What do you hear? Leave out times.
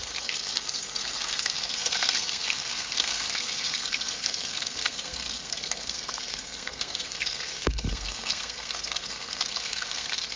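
Round slices of bitter gourd (karela), coated with arrowroot, shallow-frying in a pan with a steady sizzle and crackle.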